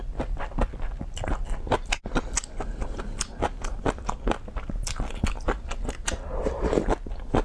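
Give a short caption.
Close-miked person eating spicy river-snail rice noodles (luosifen): steady chewing full of wet clicks and light crunches.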